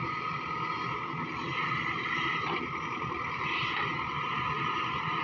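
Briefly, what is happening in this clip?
JCB 3DX backhoe loader's diesel engine running steadily with a steady high whine while the backhoe arm digs and swings.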